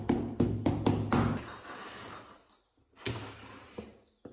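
Ball-peen hammer tapping small nails into the hardboard back panel of a wooden speaker box: a quick run of light, sharp blows, about six or seven a second, that stops about one and a half seconds in and rings away. A softer knock and a couple of short clicks come near the end.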